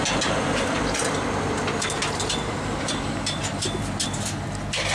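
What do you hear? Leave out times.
Steady low hum of an idling lorry engine with road traffic passing, and many sharp clicks and knocks scattered over it.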